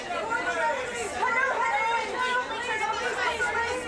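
Several voices chattering and talking over one another, a steady babble with no single clear speaker.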